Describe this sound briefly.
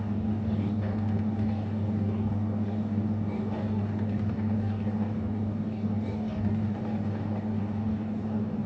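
Steady low electrical hum of operating-theatre equipment.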